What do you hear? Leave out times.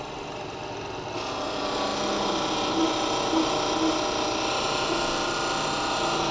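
Unimat SL-1000 micro lathe, belt-driven by a 150-watt DC motor at about 2100 rpm, taking a half-millimetre cut on a metal bar.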